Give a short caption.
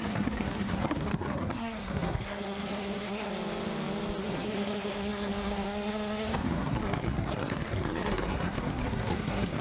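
Blade 350 QX3 quadcopter's brushless motors and propellers buzzing, heard from the onboard GoPro.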